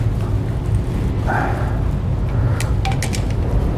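Wire strippers working on a small insulated wire: a short scrape about one and a half seconds in, then a few light, sharp clicks near the end, over a steady low hum.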